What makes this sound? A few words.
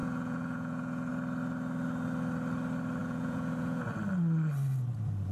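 car engine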